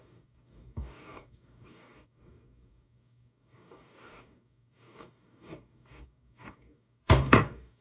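Hairbrush strokes through dry, straightened hair: a run of dry swishes, a few slower ones and then about five quick short ones. Near the end come two loud knocks, the loudest sounds here.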